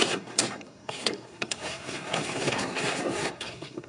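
Bundle of wires taped to a coat hanger being dragged through a rubber firewall grommet: uneven scraping and rustling with a few sharp knocks.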